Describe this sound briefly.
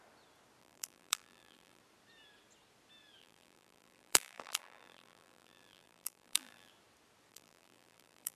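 Suppressed M1895 Nagant revolver firing 7.62x38R rounds through an AAC TiRant 9 titanium suppressor.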